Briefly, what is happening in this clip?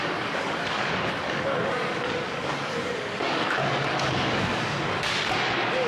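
Ice hockey play: skates scraping the ice, and sticks and puck clacking, with repeated sharp knocks and thuds scattered throughout. Spectators' voices talk and call out over it.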